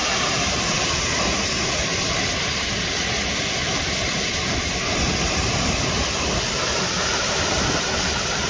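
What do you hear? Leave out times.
Large waterfall in flood pouring into a river: a steady, heavy rush of falling and churning water.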